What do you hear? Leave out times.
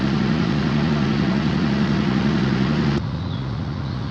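Parked delivery truck running, a steady low mechanical drone.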